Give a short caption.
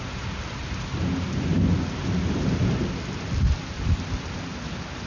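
Steady rain falling, with rolling thunder.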